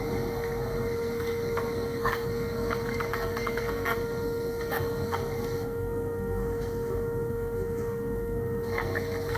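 3D-printed mini Whelen Hornet siren sounding its alert signal, one steady unbroken tone from its rotating horn head. A low rumble runs underneath, with scattered light clicks about one and a half to three and a half seconds in and again near the end.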